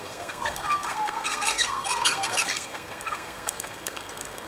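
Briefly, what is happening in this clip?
Birds chirping and chattering in three bursts of quick high chirps mixed with short clearer notes.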